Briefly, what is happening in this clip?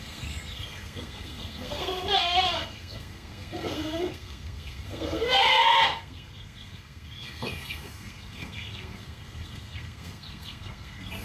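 Goats bleating.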